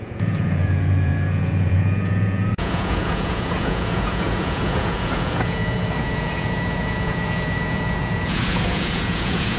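A tractor engine runs steadily, then about three seconds in the sound switches to the louder, rough rushing and rattling of a Mandako Storm vertical tillage tool working through dry corn stalk residue, with the engine under it. A thin high whine sounds for about three seconds midway.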